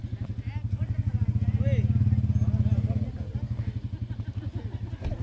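An engine running close by with a fast, even pulse, swelling louder about one and a half seconds in and easing off again after three, with voices faintly behind it.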